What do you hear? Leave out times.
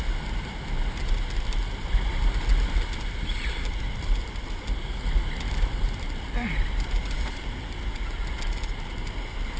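Ocean surf washing and breaking in the shallows, under a steady low rumble of wind on the microphone.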